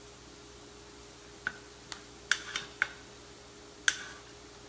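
Knife blade tapping on a ceramic plate while slicing butter into small cubes: about six short, sharp clicks at uneven intervals, starting about one and a half seconds in.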